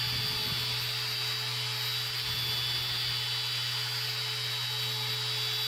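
Bosch random orbital sander running steadily with a fine sanding disc pressed against the steel of an axe head, sanding and polishing it.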